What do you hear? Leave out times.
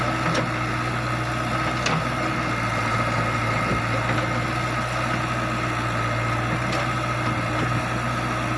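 JCB 3DX backhoe loader's diesel engine running steadily while the backhoe bucket scrapes and pushes red laterite stone blocks. A few sharp knocks of stone against stone and the bucket are scattered through.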